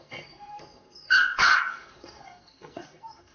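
Belgian Malinois puppies whimpering faintly, with two loud sharp barks in quick succession about a second in.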